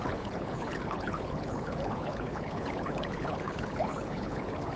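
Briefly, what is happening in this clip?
Whitewater river rapids rushing steadily over rocks, a constant roar of water with small splashes scattered through it.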